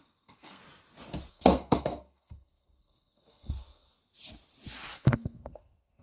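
A few dull thumps of feet and a plastic penny board on a laminate floor as someone in socks balances on the board and steps off, the loudest about one and a half seconds in. Near the end, close knocks and clicks as the phone is handled.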